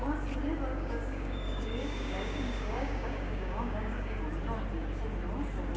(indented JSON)
{
  "title": "Belsunce, Marseille, France - Gare Saint Charles - Jérome Noirot from SATIS",
  "date": "2012-02-27 18:00:00",
  "description": "Départs et arrivées des trains, voyageurs annonces...\nIntérieur et extérieur de la gare",
  "latitude": "43.30",
  "longitude": "5.38",
  "altitude": "53",
  "timezone": "Europe/Paris"
}